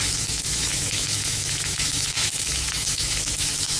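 Hot oil and ghee sizzling in a kadhai as a tadka of mustard seeds, cumin, chopped garlic and fresh curry leaves fries, with steady hissing and many small crackles and pops.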